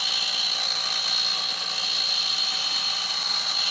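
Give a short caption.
Bench grinder running with a coarse 36-grit wheel while a steel hex screwdriver bit, spun in a cordless drill, is ground against it, throwing sparks.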